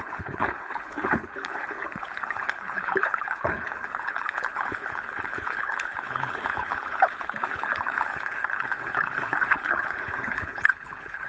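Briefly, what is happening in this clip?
A pod of dolphins heard underwater: dense, rapid clicking and crackling chatter, with many sharp clicks standing out, heard through an underwater camera's housing.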